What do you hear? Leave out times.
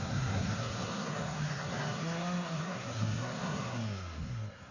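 Suzuki off-road 4x4's engine revving up and down in repeated sweeps as it crawls through a deep trench.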